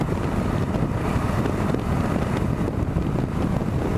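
Wind rushing over the microphone of a motorcycle moving at road speed, with the Kawasaki KLR650's single-cylinder engine running underneath; a steady, even noise.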